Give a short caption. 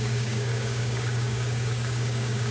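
Pork tail pieces stir-frying in a nonstick pan.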